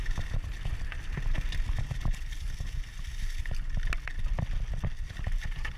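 Mountain bike riding fast over a rough dirt trail, heard from a helmet camera: wind buffeting the microphone with a steady low rumble, and frequent clicks and knocks as the bike rattles over the ground, the sharpest a little over three and a half seconds in.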